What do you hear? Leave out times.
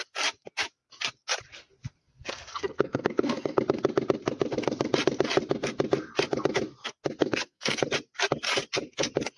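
Rubber mallet tapping a large marble-patterned wall tile to bed it into a layer of tile adhesive.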